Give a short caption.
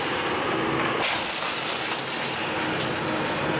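A heavy demolition machine's engine running steadily, with clattering and knocks over it. The sound shifts abruptly a few times.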